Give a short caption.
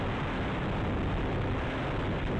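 Snowmobile engine running at speed while being ridden, very loud and steady.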